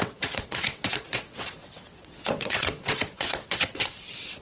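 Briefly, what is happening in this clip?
Tarot cards being shuffled by hand: a quick irregular run of sharp card clicks and slaps.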